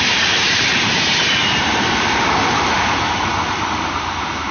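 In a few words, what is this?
train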